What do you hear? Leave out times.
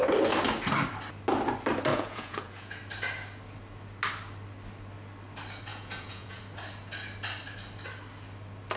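Kitchen knocks and clatter.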